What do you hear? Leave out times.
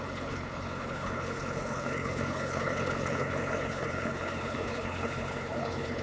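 Engine idling steadily with a constant low hum, with faint crowd voices over it and a few short knocks.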